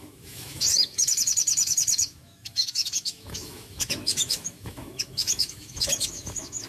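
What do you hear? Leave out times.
Sogon (brown-throated sunbird) singing: high, quick chirps and rapid buzzy trills in repeated bursts.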